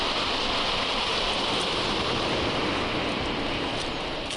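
Steady rushing noise of surf on a shingle beach, with a few sharp clicks near the end as pliers work the barb off a stingray's tail.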